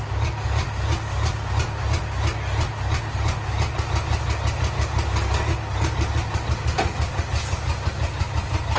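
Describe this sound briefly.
Big-rig pulling truck's diesel engine idling with a loud, deep, rapidly pulsing exhaust note as the truck creeps down off a trailer.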